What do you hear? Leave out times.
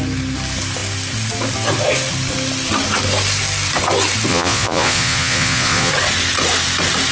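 Catfish pieces and kroeung spice paste sizzling as they stir-fry in a non-stick frying pan, with a steady frying hiss. A metal spatula stirs and scrapes through them, making frequent sharp clicks against the pan.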